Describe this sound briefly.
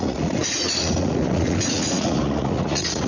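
Double-stack intermodal freight cars rolling past at close range: a loud, steady rumble and clatter of steel wheels on rail.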